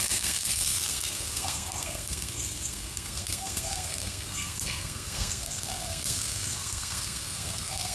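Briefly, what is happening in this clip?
Meat grilling in a wire basket over a clay charcoal stove: faint sizzling with scattered crackles and pops as fat drips onto the glowing coals and flares.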